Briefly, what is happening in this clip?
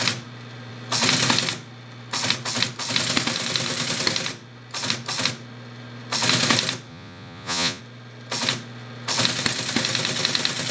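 ASR-33 Teletype printing: short bursts of typebox clatter with pauses between them.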